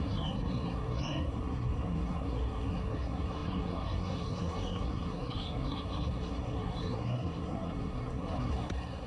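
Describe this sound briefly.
Wind rumbling on the microphone outdoors.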